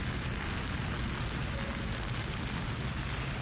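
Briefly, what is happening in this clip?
Steady sizzling of gochujang-marinated pork and cabbage frying on a hot griddle pan while being stirred with wooden chopsticks.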